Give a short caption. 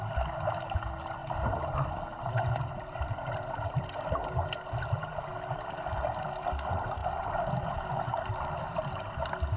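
Muffled underwater noise picked up by a camera held underwater while snorkeling: a steady low rumble and watery hiss with scattered small clicks and faint humming tones.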